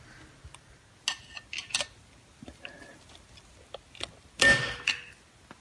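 A screwdriver and steel parts clicking lightly against a DOHC cylinder head's valvetrain a couple of times, then a sharp, ringing metal clink about four and a half seconds in, with one more click just after.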